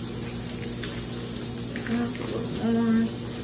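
Chicken breasts frying in olive oil in a nonstick pan, a steady sizzling hiss.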